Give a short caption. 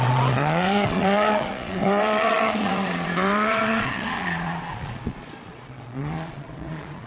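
BMW E30 318iS's 1.8-litre four-cylinder engine revving hard under throttle with tyres squealing as the car slides through the slalom turns.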